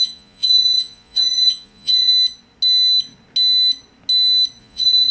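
Conventional fire alarm control panel's internal buzzer beeping its fault warning, a high-pitched pulsed tone about one beep a second. The fault is that the zone and sounder circuits have no end-of-line resistors fitted, so every zone and the sounder read as faulted.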